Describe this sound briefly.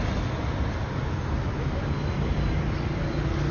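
Road traffic on a busy city street.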